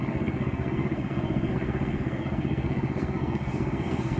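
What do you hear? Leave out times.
A distant motor running steadily with a low, even hum, of the kind the angler takes for an ATV or a pump drawing water.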